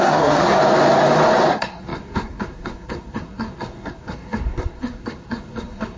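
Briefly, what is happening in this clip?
Mcilpoog WS-203 super-automatic espresso machine frothing milk for a cappuccino.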